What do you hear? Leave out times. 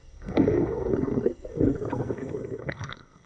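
Muffled water sounds picked up through an action camera's underwater housing while free diving.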